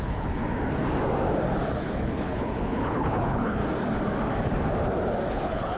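Cars passing close by on the road: tyre and engine noise swells and fades as a car goes past, over a constant low rumble of wind on the microphone of a moving bicycle.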